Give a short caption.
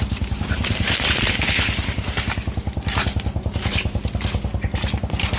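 A small engine running steadily with a fast, even pulse.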